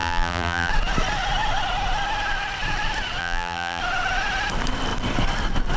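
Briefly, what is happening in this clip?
Traxxas TRX-4 RC truck's HobbyWing sensored brushless motor and drivetrain whining, the pitch wavering up and down with the throttle as it drives over rough grass.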